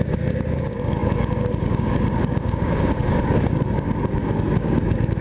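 2015 Indian Chief Vintage's Thunder Stroke 111 V-twin engine running steadily while the motorcycle is ridden along at town speed.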